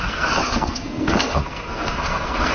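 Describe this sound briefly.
Wind rumbling on the microphone over the rolling and rattling of a mountain bike ridden along a dirt trail.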